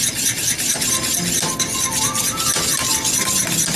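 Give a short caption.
Wire whisk beating gravy in a stainless steel saucepan, the wires clicking and scraping against the pan in quick, uneven strokes.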